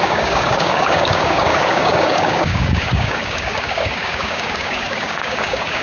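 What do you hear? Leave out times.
Small mountain stream running and trickling over stones, with occasional low rumbles.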